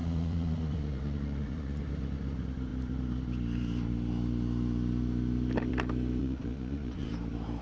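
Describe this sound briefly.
Suzuki GSX650F's inline-four engine heard from the rider's seat as the bike slows.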